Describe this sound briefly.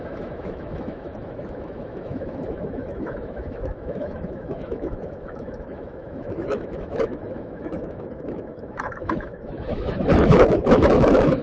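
Riding noise from an e-bike on wet pavement: wind on the microphone and tyre hiss with scattered small knocks.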